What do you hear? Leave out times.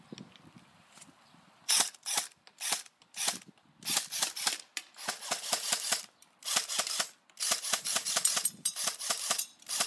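Airsoft SCAR-H replica firing full-auto.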